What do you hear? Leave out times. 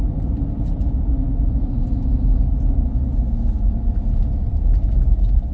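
Steady low rumble of engine and tyre noise inside a pickup truck's cab while driving along the road.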